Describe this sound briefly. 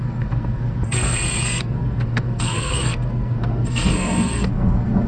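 Milwaukee M18 cordless impact driver backing screws out of a plastic trim panel.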